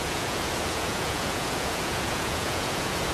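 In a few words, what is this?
waterfall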